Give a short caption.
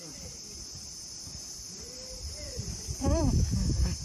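A steady high insect chorus, cricket-like.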